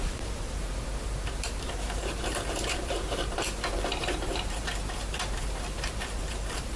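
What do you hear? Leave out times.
Screwdriver turning a small bolt through a circuit board into a plastic sensor housing, with scattered light clicks and scrapes of the tool and small metal parts, at irregular intervals.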